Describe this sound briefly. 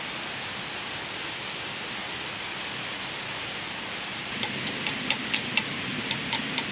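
Steady, even rushing noise of the outdoor surroundings.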